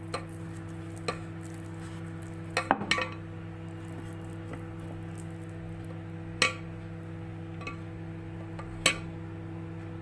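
Rolling pin working naan dough on a wooden board, with a few sharp knocks and clinks as it strikes the board, a quick cluster about two and a half seconds in and single ones later, over a steady low hum.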